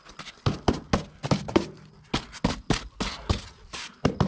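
A rapid, uneven run of taps and knocks, starting about half a second in: a polystyrene insulation board being patted and knocked into its fresh adhesive against a brick wall to set it level.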